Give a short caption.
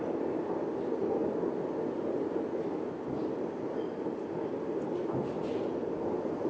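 Distant fireworks display: a continuous rolling rumble of shell bursts.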